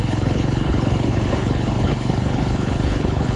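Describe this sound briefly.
Engine and road noise from a moving vehicle.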